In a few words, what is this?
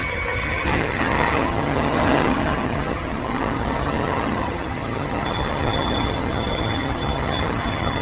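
bus engine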